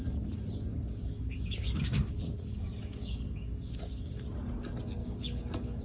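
Sparrows chirping: many short, scattered chirps over a steady low hum.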